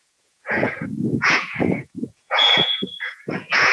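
A squash player breathing hard in several loud huffs, out of breath from a fast footwork drill. A short high squeak sounds about two and a half seconds in.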